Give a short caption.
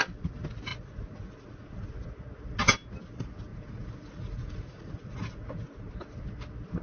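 A steel bench scraper chopping through soft dough and knocking on a wooden countertop: a few sharp knocks.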